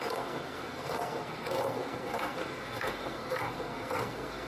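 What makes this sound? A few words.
scissors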